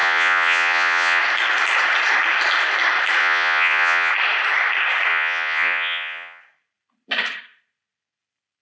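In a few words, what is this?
applause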